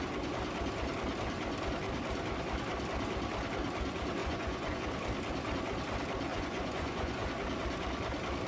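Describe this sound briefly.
Band sawmill machinery running steadily with no log in the cut: an even, fast mechanical clatter with a steady hum that does not change.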